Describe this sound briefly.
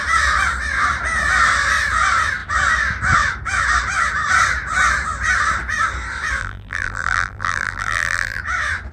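A flock of crows cawing loudly and nonstop, many calls overlapping.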